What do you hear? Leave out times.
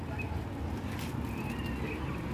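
Busy street-market ambience.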